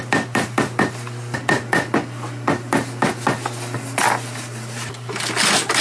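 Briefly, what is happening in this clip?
Industrial post-bed sewing machine stitching a leather boot upper.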